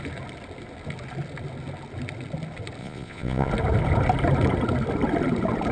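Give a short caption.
A scuba diver's regulator underwater.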